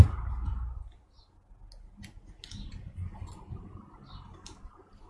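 A single knock just after the start, then faint scattered clicks and taps of fingers working the glued-in battery cells of an opened MacBook Pro Retina.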